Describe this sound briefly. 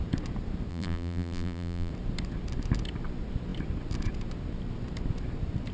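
Footsteps crunching on a sandy, gravelly trail, with irregular small clicks and crunches over a low rumble from the camera being carried.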